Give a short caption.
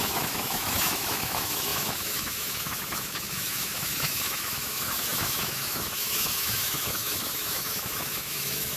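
Outboard motor of a river boat running steadily under way, with water rushing and spraying off the hull and wind buffeting the microphone.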